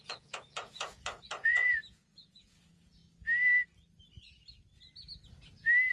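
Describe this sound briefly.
Javan myna calling close by.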